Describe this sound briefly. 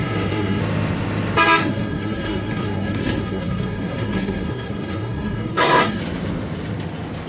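A coach's engine and road noise run steadily, heard from inside the cabin.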